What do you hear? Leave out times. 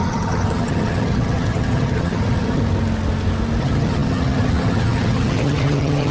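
Ford 9N tractor's four-cylinder flathead engine running steadily while driving through mud, with another tractor running just ahead.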